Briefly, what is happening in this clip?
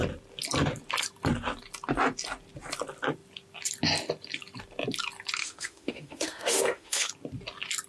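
Close-miked chewing and lip smacking of a person eating soft braised pig's trotters: a steady run of short, wet clicks.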